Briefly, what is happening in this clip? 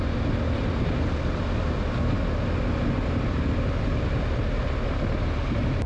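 Motorcycle engine running while riding in town traffic.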